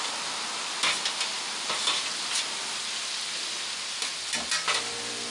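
Hot oil in a deep fryer sizzling steadily, with several sharp metal clicks and clinks from utensils and trays. About four and a half seconds in, a steady machine hum joins it.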